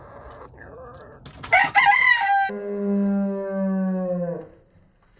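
A rooster crows once, starting about a second in: a short harsh opening, then a long held note that sags at the end. Faint clucks come before it.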